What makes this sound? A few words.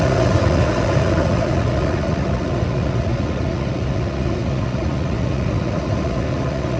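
car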